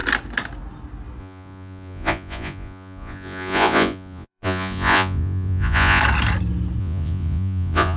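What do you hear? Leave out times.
Colourful metal keychains and key rings clink and rattle as hands rummage through them in plastic storage drawers. Short knocks and clicks of the plastic drawers are scattered among them.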